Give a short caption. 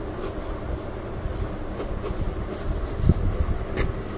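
Pencil scratching on drawing paper in short, intermittent strokes, with a couple of soft low thumps from the board being handled.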